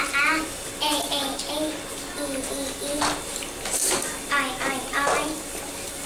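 A young child's voice saying the short and long vowel sounds one after another, reciting a vowel chart.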